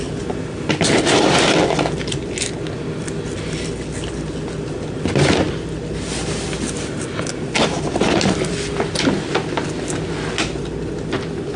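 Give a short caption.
Guinea pig crunching and chewing raw carrot: irregular crisp clicks of biting and grinding, coming in bursts with short pauses between.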